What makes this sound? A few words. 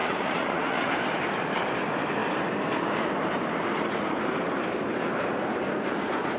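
jet aircraft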